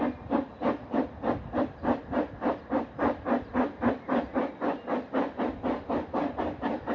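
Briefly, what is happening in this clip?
Steam exhaust beats of the Ffestiniog Railway's double Fairlie locomotive Merddin Emrys.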